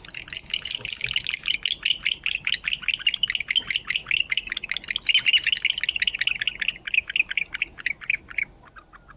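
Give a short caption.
Barn owls giving a rapid, chittering twitter of short repeated calls in two long bouts.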